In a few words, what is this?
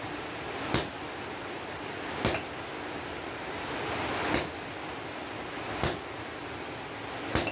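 sledgehammer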